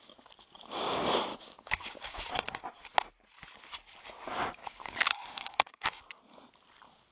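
Brown bear cubs pawing and nosing at a tree-mounted camera box close up: claw scrapes, knocks and clicks on the casing, with a loud rush of noise about a second in. It thins out near the end.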